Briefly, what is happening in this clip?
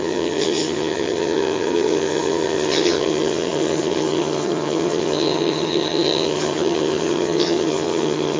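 A steady hum runs throughout.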